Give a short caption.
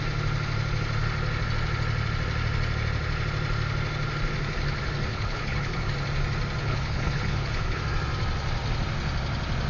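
Engine of a 45 series Toyota Land Cruiser running at low speed as it is driven, heard from inside the cab: a steady low drone with small shifts in pitch.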